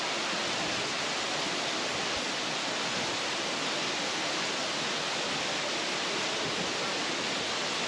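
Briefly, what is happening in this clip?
Waterfall pouring into a rock pool, heard close up: a loud, even rush of falling and splashing water.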